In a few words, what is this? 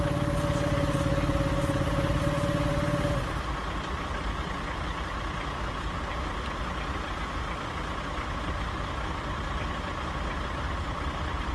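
engine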